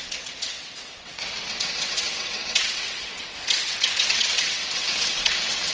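Airsoft guns firing quick strings of sharp cracks, thickening into a dense clatter from about three seconds in.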